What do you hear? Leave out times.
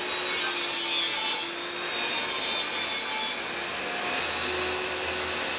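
Electric table saw running and ripping a fiberboard sheet: a steady motor hum with the hiss of the blade cutting.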